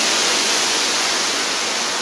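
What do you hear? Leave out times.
Fast mountain river rushing in white water at a small waterfall.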